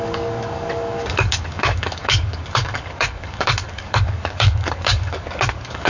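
A series of about a dozen sharp knocks, evenly spaced at roughly two a second, starting about a second in. Before them a few low steady tones.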